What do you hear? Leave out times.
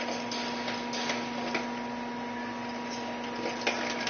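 Irregular light clicks and clatters of a small plastic ball being batted by a kitten around a wire cage, over a steady low hum.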